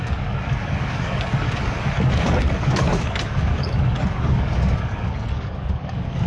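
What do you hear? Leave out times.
Mitsubishi Pajero driving through mud, heard from inside the cabin: a steady low rumble with many sharp knocks of mud clods hitting the windshield and body as it bounces along the rutted track.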